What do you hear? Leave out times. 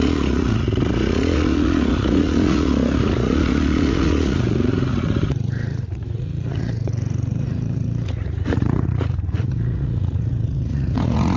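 Enduro dirt bike engine revving hard and unevenly, its pitch rising and falling as it works over rough ground.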